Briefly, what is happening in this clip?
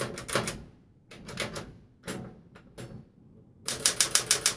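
Smith Corona Classic 12 manual typewriter being typed on.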